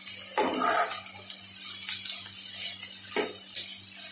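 Wooden spatula stirring and scraping shredded cabbage in a frying pan, a handful of separate scrapes and knocks over a faint sizzle of frying.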